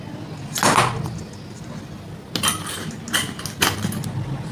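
Hard plastic clicks and knocks of LED bulbs being handled and a bayonet-cap bulb fitted into a plastic lampholder: a sharp double click about a second in, the loudest, then three lighter clicks over the next two seconds.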